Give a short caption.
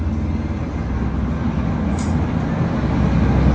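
A low rumbling noise that builds steadily louder, with no clear tone or rhythm.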